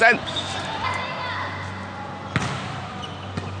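A volleyball struck once, a single sharp hit about two and a half seconds in, over the low steady background of a sports hall, with a few faint smaller knocks near the end.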